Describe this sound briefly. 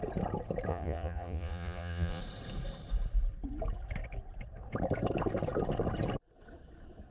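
Scuba diver breathing underwater through a regulator.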